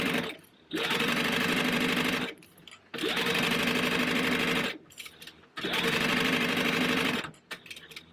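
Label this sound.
sewing machine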